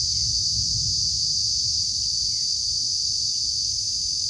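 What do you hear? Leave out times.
Steady, high-pitched insect chorus droning without a break.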